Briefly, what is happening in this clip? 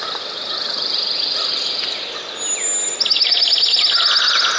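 Dawn chorus of several songbirds: fast, even trills and short whistled notes overlapping.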